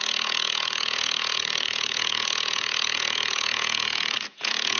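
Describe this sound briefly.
DeWalt cordless impact wrench hammering steadily as it works a bolt loose in a wooden bridge deck.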